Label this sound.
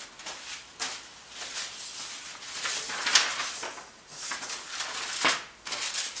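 paper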